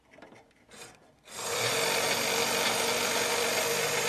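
A few faint clicks as a clip lead is put on the motor wires, then, about one and a half seconds in, the toy's small electric motor, fed about 3 volts, starts a loud, steady buzz with a low hum under it. The motor is energised but not turning.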